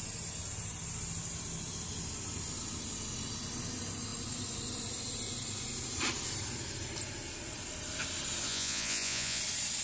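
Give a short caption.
A steady hiss over a low steady hum.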